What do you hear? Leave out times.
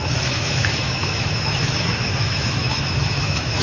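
Outdoor ambience: a steady high-pitched whine over a low hum.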